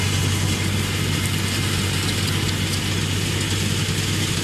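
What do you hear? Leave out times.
Tractor diesel engine running at a steady speed, a constant low hum with a hiss over it.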